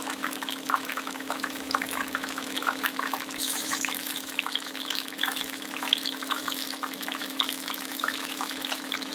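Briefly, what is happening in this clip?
Tempura deep-frying in a pan of oil.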